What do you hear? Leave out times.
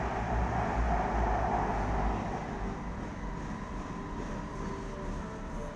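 Interior noise of a Kuala Lumpur MRT metro train in motion, heard inside the carriage.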